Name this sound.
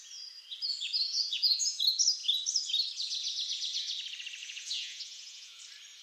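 birds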